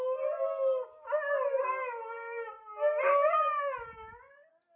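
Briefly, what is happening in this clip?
Two huskies howling for their food: long, wavering howls that rise and fall in pitch.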